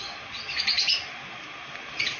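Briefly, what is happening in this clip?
Lovebirds chirping.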